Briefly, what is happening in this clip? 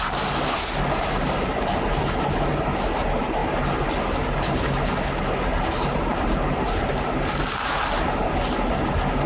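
Pen writing on paper, faint scratching strokes.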